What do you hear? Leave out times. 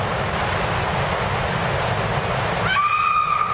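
Steady roar of Box Canyon Falls, a waterfall pounding inside a narrow rock canyon.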